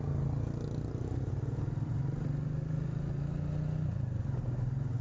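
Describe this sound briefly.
Motorcycle engine running steadily under way, its hum rising and falling slightly in pitch.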